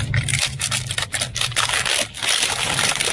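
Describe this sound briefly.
Rustling and tearing of packaging as a new spool of MIG welding wire is unwrapped, with many small clicks.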